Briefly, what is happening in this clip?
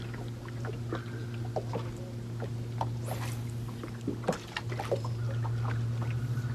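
Bow-mounted electric trolling motor humming steadily, easing off and picking up again a couple of times, with scattered light clicks and ticks over it.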